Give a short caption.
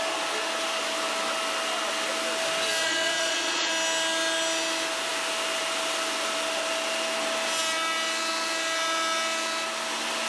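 Accu-Systems MTH CNC horizontal machining center running, its high-speed spindle motors giving a steady, high-pitched whine.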